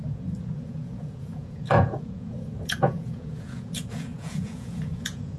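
A drinking glass set down with a loud, sharp knock about one and a half seconds in, then a smaller knock a second later. Light clicks and rustling of a paper napkin follow.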